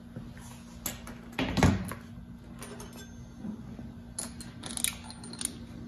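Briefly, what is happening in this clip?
Metal tools and parts of a bolt-and-socket bushing press being handled as a hose clamp is taken off.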